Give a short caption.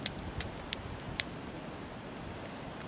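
Wood campfire crackling: scattered sharp pops, a few of them louder, over a soft steady hiss.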